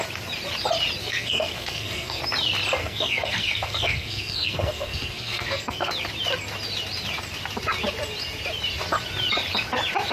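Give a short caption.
Backyard chickens clucking as they feed, with many short calls throughout and scattered sharp taps.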